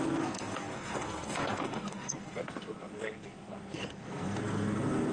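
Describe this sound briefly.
Range Rover Classic's V8 engine running at low speed off-road, heard from inside the cabin, with frequent knocks and rattles as the vehicle bounces over rough ground.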